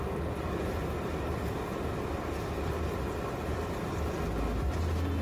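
Pork sausage patty frying in oil in a nonstick pan: a steady sizzle of bubbling fat.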